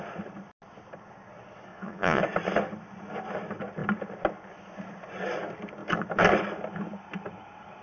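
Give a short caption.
Sewer inspection camera being pulled back through the drain line by its push cable: irregular knocks and clatter over a steady low hum.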